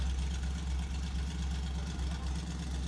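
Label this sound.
car engine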